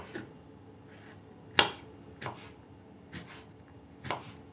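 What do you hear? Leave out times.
Kitchen knife chopping cucumber on a wooden cutting board.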